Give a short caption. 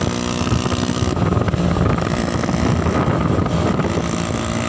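Motorbike engines running while riding along a road, with wind rushing on the microphone.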